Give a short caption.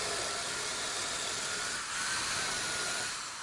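Angle grinder cutting into the rim of a large turned hardwood piece.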